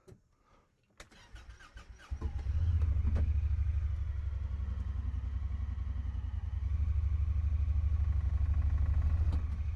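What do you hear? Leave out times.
Honda Pioneer side-by-side UTV engine starting.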